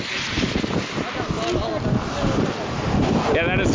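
Strong wind rushing and buffeting the microphone, in uneven gusts, with faint voices underneath. A man starts talking near the end.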